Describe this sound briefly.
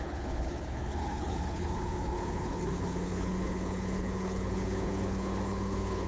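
Ural military truck driving at speed on a sandy track.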